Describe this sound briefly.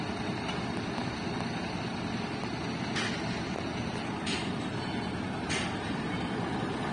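Heavy diesel trucks idling steadily.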